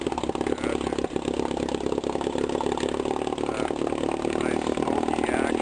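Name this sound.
outboard motor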